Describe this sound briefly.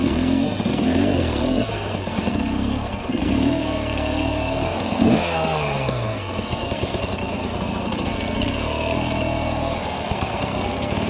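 Husqvarna TX300 two-stroke dirt bike engine, its revs rising and falling again and again as it is ridden up a rocky trail, with the throttle opened and closed in short bursts.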